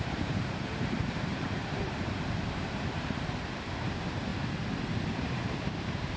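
Lower Duden waterfall, a cascade about 50 metres high, rushing steadily as it pours down the cliff into the sea.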